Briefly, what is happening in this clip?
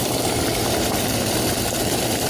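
Water at a full rolling boil in a stainless steel pot on an induction cooktop: steady bubbling over a steady low hum.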